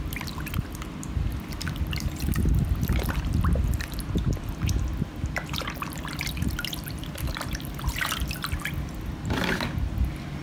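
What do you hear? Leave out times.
Water splashing and dripping as raw pork ribs are rubbed and rinsed by hand in a plastic basin of water.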